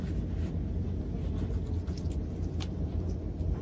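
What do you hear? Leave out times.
A steady low rumble, with a few faint scattered ticks of a knife working on a plastic cutting board as a mullet is filleted.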